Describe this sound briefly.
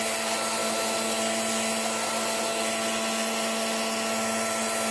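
Electric motor running steadily and loudly without a break: a constant hum with a whine over a rushing noise.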